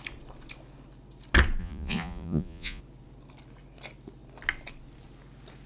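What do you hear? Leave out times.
Close-miked eating of boiled shellfish: crab-leg and shell pieces cracking and snapping as they are pulled apart by hand, with chewing and sucking of the meat. The sharp cracks come at irregular intervals.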